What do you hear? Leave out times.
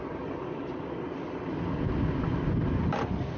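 Toyota 4Runner's 4.0-litre V6 idling.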